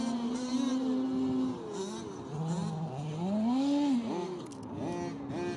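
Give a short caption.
Small two-stroke petrol engines of King Motor X2 1/5-scale RC trucks revving up and down repeatedly as the trucks are driven hard, often two engines at once.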